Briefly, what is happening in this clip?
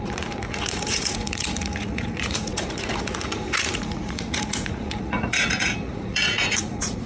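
Food-prep handling sounds: parchment paper rustling and crinkling as it is folded over bacon and cheese.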